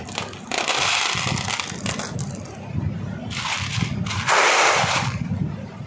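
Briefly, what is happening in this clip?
Handfuls of small beads rattling and clicking in a clear plastic bead tray as they are poured and stirred by hand. There are three rushes of rattling.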